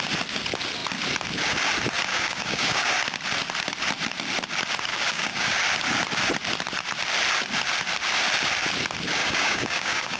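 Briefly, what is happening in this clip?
Rapid, overlapping rifle fire from a long line of vintage military sniper rifles firing at once, a continuous crackle of shots.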